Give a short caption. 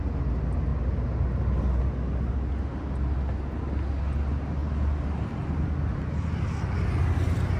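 Outdoor city noise.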